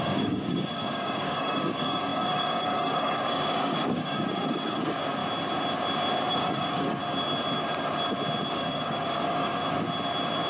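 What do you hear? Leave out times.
A two-section 2M62 diesel locomotive, with two-stroke 14D40 diesel engines, draws a passenger train slowly past with its engines running and a steady high whine.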